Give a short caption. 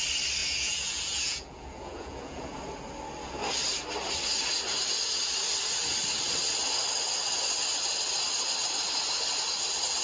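Abrasive sandblasting: a loud, steady hiss of compressed air and grit from the blast nozzle.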